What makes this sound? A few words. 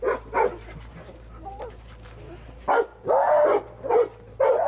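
dog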